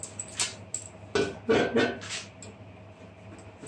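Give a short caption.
A handheld electric grinder working steel, with short loud grinding bursts over a steady low hum.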